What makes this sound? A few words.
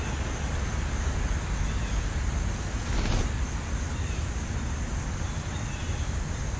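car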